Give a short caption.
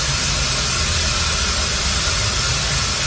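Scania OmniExpress coach's air-conditioning blowing with a loud, steady hiss, heard inside the passenger cabin over a low engine and road rumble.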